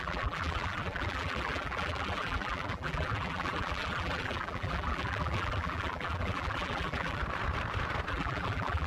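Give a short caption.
Steady wind rush over the microphone of a motorcycle riding at road speed, with the bike's engine and road noise underneath.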